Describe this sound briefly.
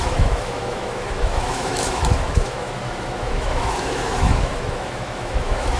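Food sizzling in hot oil in a frying pan, a steady crackling hiss. There are a few low thumps from handling, and brief sharper spits.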